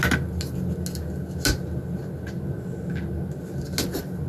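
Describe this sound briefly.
A metal straight edge and craft tools being handled on a cutting mat: a handful of scattered light clicks and short scrapes.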